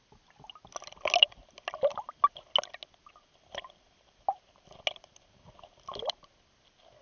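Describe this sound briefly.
Underwater clicks, knocks and sloshing as a speared monkfish is handled on the spear line, in irregular bursts with short quiet gaps between them.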